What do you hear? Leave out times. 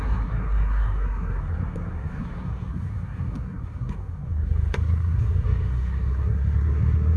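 Vauxhall Zafira GSi heard from inside the cabin on the move.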